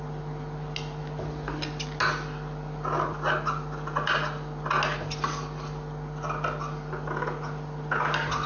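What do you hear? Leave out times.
Tailor's shears snipping through blouse fabric and its lining, in irregular single snips mixed with the rustle of cloth being smoothed and shifted on the table. A steady low hum runs underneath.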